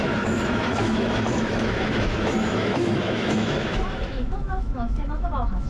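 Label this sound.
steam locomotive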